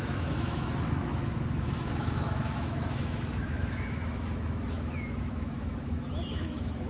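Steady low engine drone, like a vehicle idling, running throughout. A few short, faint high chirps sound over it about halfway through.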